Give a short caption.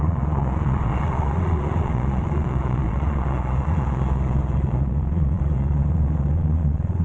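Royal Enfield Classic 350's single-cylinder engine running under way, a steady pulsing low rumble.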